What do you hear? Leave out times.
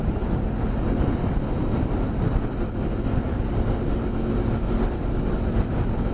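Wind rushing over the microphone of a moving motorcycle, a loud steady low rush with the bike's engine running underneath.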